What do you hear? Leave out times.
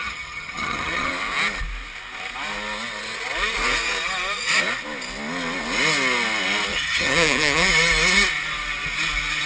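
Motocross dirt bike engine, heard from on board, revving up and dropping back over and over as the rider accelerates, shifts and rolls off around the track.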